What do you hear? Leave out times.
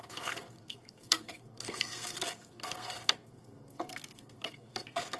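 A spoon stirring rice into broth in a large metal pot: liquid sloshing in irregular strokes with clinks of the spoon against the pot.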